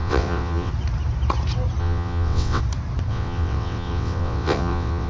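Tennis rally on a hard court: sharp pops of the ball on racket strings and its bounces on the court. The two loudest hits come about half a second in and about four and a half seconds in, with fainter ones between.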